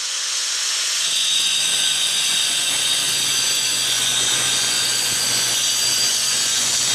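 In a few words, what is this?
angle grinder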